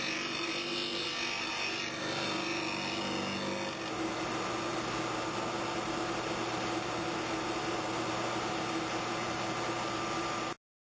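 Lawn mower blade being ground on the 1-inch grinding wheel of a MAG-8000 blade sharpener: harsh grinding over the machine's steady hum. About four seconds in the grinding stops and the wheel runs on free with a steady hum and tone, then the sound cuts off suddenly near the end.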